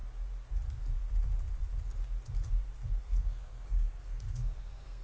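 Computer keyboard keystrokes and clicks, scattered and uneven, each with a dull low thud, over a steady low hum.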